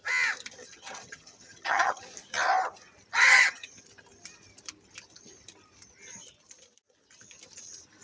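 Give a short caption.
House crows cawing at a feeding flock.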